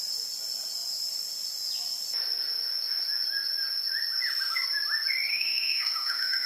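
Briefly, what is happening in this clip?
Forest ambience: a steady high-pitched insect drone with birds chirping and calling over it. The drone jumps abruptly in pitch and loudness a few times, as at edit points.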